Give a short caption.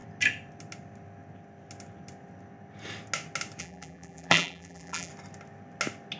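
Hot oil in a stainless-steel pot popping and crackling with scattered sharp pops.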